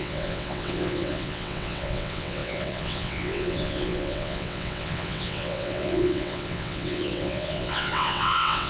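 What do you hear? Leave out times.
Forest ambience: a steady, high, pulsing chorus of insects such as crickets.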